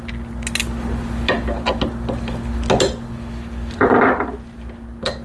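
Small steel nuts clinking in the hand and against the steel truck frame during hand assembly: a few sharp separate clicks, with a longer rattle about three and a half seconds in.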